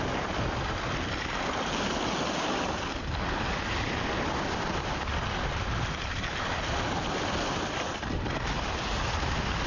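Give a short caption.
Loud, steady rush of wind on the microphone during a downhill ski run, with skis running over the snow underneath; it dips briefly a few times.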